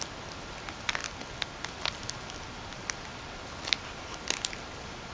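Light, irregular clicks and ticks from a kitten batting at a dangling bead-chain toy and scrabbling in a woven basket. The clicks come in small clusters about a second in and again around four seconds.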